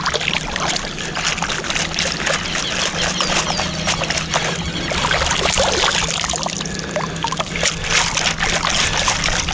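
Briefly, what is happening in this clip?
Shallow lake water sloshing and splashing as a long-handled metal-detecting sand scoop is dug and dragged through it, with scattered small clicks and knocks.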